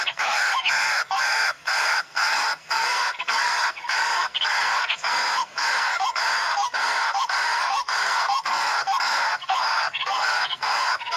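Waterhen (kurowak) calling: a loud, unbroken run of harsh clucking notes, about two to three a second, each with a short upward squeak. It is the call used as a lure to draw the birds in.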